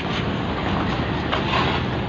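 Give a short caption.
Steel trowels scraping and knocking as mortar is spread on concrete hollow blocks, in many short irregular scrapes and taps, over a steady low drone and voices.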